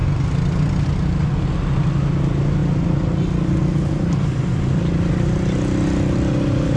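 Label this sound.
traffic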